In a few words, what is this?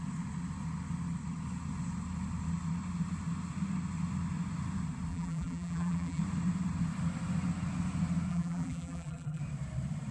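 track loader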